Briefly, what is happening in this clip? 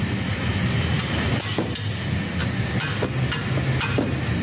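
Several sharp metallic knocks as a wrench levers a Toyota Avanza's worn steering tie rod, which has play in it, over a steady low machine hum.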